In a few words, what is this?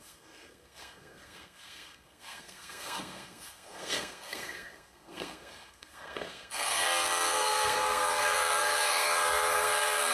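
pet clippers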